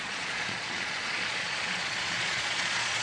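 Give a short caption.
Battery-powered Trackmaster toy trains running together on plastic track: a steady whir of their small motors and gears with the hiss and rattle of wheels on the track.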